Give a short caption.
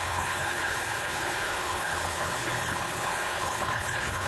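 Electric power tools cutting the rusted body sheet metal of a 1967 Chevrolet Impala.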